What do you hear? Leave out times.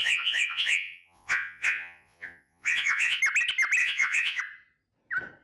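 Yellow-vented bulbul (trucukan) singing.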